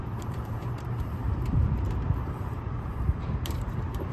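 Wind rumble on the microphone over a steady low hum, with a few faint small clicks as wires and spade terminals are handled on a contactor. One sharper click comes near the middle.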